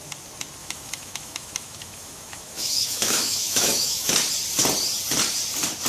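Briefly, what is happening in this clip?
The hobby servos of a 3D-printed hexapod robot whirring with a high whine as it walks, with rapid clicking from its plastic feet tapping on concrete.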